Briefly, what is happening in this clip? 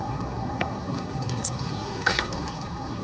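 Small garden songbirds giving a handful of short, sharp chirps at irregular intervals over a faint, steady low background rumble.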